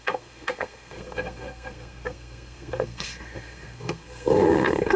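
Light clicks of a hard plastic toy figure tapped down on a tabletop as it is moved along, two sharp taps within the first second and fainter ones after, then a short rustle about four and a half seconds in.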